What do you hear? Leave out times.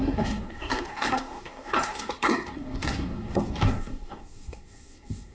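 Clinks and knocks of kitchen utensils being handled and set down on the counter, among them a metal measuring cup, while shortening is scooped from its can. The knocks are scattered and irregular.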